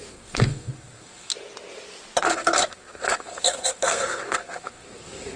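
Opinel No. 7 folding knife being handled and opened: a sharp click about half a second in, then a quick run of metallic clicks and scrapes from the blade and its steel locking ring.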